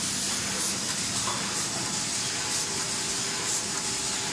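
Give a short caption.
Automatic dual-press hot foil stamping and die-cutting machine running: a steady hissing machine noise from the sheet feeder and gripper-bar transport, with faint irregular ticking over it.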